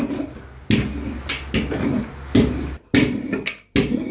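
Wooden handled rolling pin rolled back and forth over thin dough on a wooden board: a low rolling rumble broken by sharp wooden clacks, about eight of them at uneven spacing.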